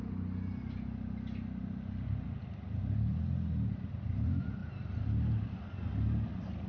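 Motor vehicle engine running, a steady low hum that swells and eases several times in the second half as the vehicle is moved.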